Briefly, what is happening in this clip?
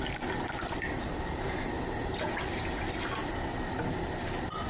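Water poured from a jug into a small stainless steel cup and tipped into a frying pan, trickling and splashing.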